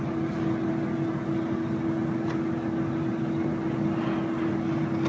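Steady electric hum with one constant tone, from a ceiling fan running overhead.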